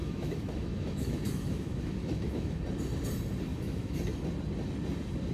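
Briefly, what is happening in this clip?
Freight train's covered hopper cars rolling past at close range: a steady low rumble of steel wheels on rail.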